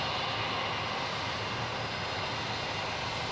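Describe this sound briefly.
Airbus A320-family airliner's twin jet engines running at taxi power: a steady, even whine over a broad roar.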